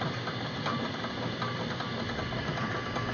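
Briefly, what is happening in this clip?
Kite-line winch running steadily as line pays out over its capstan, a continuous mechanical sound with fine rapid ticking from the gears.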